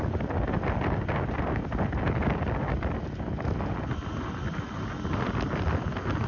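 Wind buffeting the microphone on a moving boat, over the steady rush of the boat's motor and the water.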